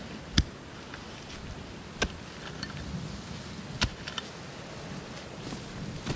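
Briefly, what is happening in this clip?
Heavy rain falling steadily in a forest.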